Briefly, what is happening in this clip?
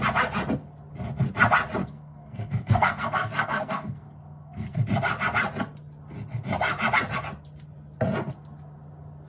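Kitchen knife slicing raw chicken breast into strips on a wooden chopping board, the blade scraping through the meat onto the wood.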